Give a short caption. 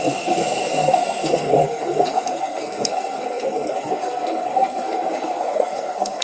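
Underwater sound on a scuba dive.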